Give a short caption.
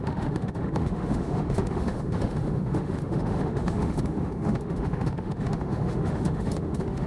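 Bobsleigh running at high speed down the ice track: its steel runners make a continuous loud rumble with many small rattles and knocks as it rides the curves, and wind rushes over the onboard microphone.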